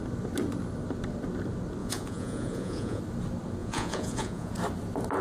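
A handful of small sharp clicks and taps of a metal pick tool and plastic parts as ribbon-cable connectors are worked loose from a laptop motherboard, the loudest click near the end.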